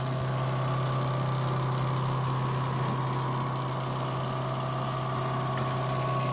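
Stepper motor on a Sherline CNC mill driving the table slowly along its lead screw at a feed rate of 30: a steady low hum with fainter high whines above it.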